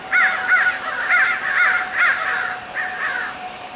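White-tailed kite calling: a quick series of short, clear whistled notes, each rising and falling, two or three a second, fading out near the end.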